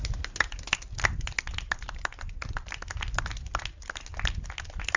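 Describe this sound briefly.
Scattered hand clapping from a small group of people.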